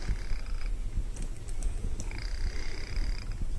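Gear train of a model traction engine turned over by hand at the flywheel, giving a rough low rumble. Twice, once at the start and again from about two seconds in, a higher whirring squeak lasts about a second as the gears and water pump move.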